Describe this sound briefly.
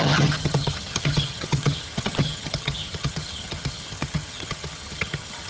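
Horse whinnying loudly.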